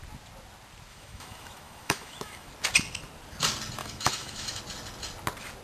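Basketball bouncing on an outdoor asphalt court: a series of sharp, irregularly spaced smacks, with a louder, noisier clatter of several hits about three and a half seconds in.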